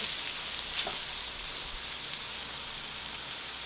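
Onion, mushrooms and wood ear fungus sizzling steadily in hot oil in a wok, with a few light clicks from the plastic stirring spoon.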